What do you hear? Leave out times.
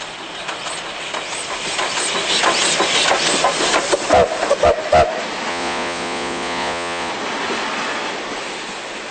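NZR AB-class steam locomotive passing close.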